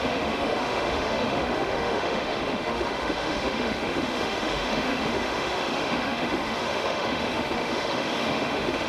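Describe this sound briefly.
Freight train cars rolling past close by: a steady rush of steel wheels on rail with clickety-clack over the joints, and a thin, steady high squeal from the wheels.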